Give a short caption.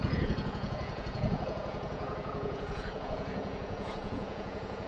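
TVS XL100 moped's small single-cylinder four-stroke engine idling steadily, an even rapid putter.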